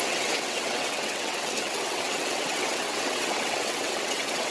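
Heavy rain falling in a steady downpour, a dense, even hiss with no let-up.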